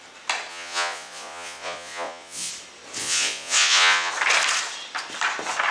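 Sheets of printer paper crackling and rustling, first as they are cut with scissors, then as they are shuffled and slid across a wooden table. The rustling is loudest and busiest in the middle.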